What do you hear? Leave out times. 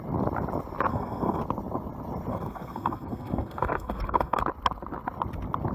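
YT Capra mountain bike riding fast down a dirt singletrack: a continuous rumble of the tyres over the ground, with irregular knocks and rattles of the bike over bumps.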